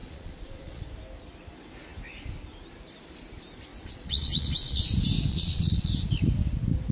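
Birds chirping in a quick series of high twittering notes, some short and falling in pitch, over a quiet outdoor background. A low, uneven rumble comes in about three and a half seconds in.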